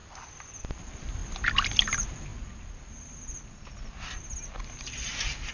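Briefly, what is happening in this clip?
Water splashing and clinking in an aluminium basin as mushrooms and herbs are washed by hand.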